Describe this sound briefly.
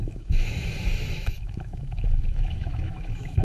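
Scuba diver breathing underwater through a regulator.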